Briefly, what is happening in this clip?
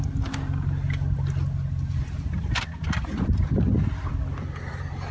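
A vehicle's engine idling steadily, heard from inside the cab with the window open.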